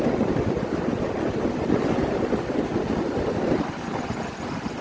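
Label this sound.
wind noise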